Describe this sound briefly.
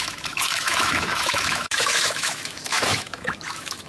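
Water trickling and splashing in irregular bursts, with scattered sharp clicks and crackles between them.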